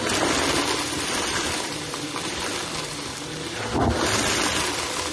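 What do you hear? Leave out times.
Bissell Helix upright vacuum cleaner running over a shag rug: a steady motor whine over a rushing suction noise.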